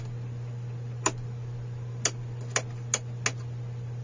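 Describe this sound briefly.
Two wall rocker switches of a three-way lighting circuit being flipped on and off by hand: eight sharp, irregularly spaced clicks over a steady low hum.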